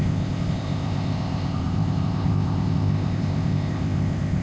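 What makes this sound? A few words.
diesel engine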